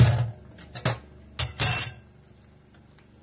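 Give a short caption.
Ceramic bowl and metal spoon set down into a stainless-steel sink.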